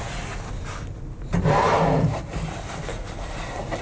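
Rubbing and scraping as hands work on the UP Box 3D printer's steel guide rods, greasing them with tissue and handling the print head carriage, with a louder rub about one and a half seconds in.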